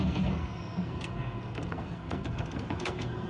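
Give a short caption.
Chiba Urban Monorail suspended car standing at a station.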